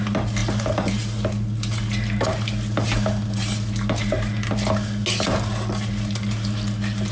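Wooden spoon stirring a thick mix of dried fruit, margarine and sugar in a stainless steel pot, with irregular scrapes and light knocks against the pot and one sharper knock about three quarters of the way through. A steady low hum runs underneath.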